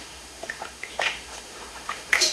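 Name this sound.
chewing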